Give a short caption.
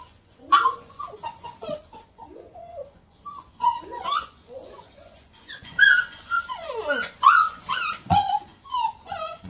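Dogs whining and yipping in pleading cries.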